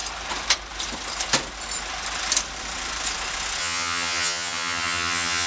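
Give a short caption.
Dump truck running over a rough dirt track, its engine going under clatter and knocks from the body.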